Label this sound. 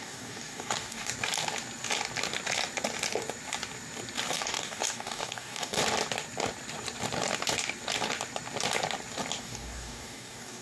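plastic packaging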